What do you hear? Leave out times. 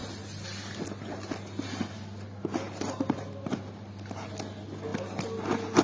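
Scissors cutting and scraping at packing tape on a plastic-wrapped cardboard parcel, with crackling and rustling of the tape and wrap as the box is handled.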